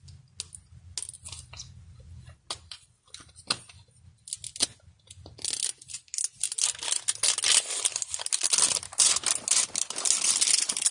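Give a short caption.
Plastic toy packaging being handled and opened: scattered clicks and taps on a hard plastic Pikmi Pops case.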